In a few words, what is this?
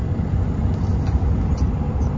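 kitten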